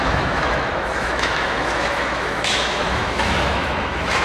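Ice hockey play in a rink: a steady hiss of skates on the ice, broken by a few sharp clacks of sticks and puck.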